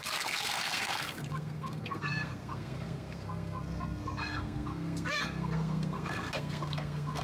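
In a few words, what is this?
water splashing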